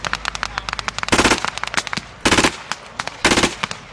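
Machine gun firing blanks in three short rapid bursts about a second apart, over a steady crackle of scattered rifle and small-arms blank shots from a battle reenactment.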